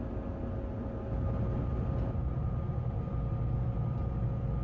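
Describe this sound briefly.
Steady hum and whine inside the passenger car of a stationary Kintetsu 30000 series Vista Car train, from its onboard equipment, with two steady tones over a low rumble.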